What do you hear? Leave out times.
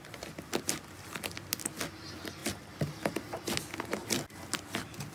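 Hands squeezing and pulling thick slime, making irregular sticky crackles and tearing sounds.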